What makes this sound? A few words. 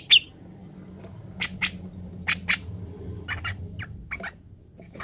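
bulbul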